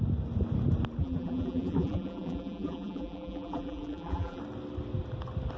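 Wind buffeting the microphone in an open fishing boat, a dense low rumble that eases a little as it goes on, with a faint steady hum underneath and a few light clicks.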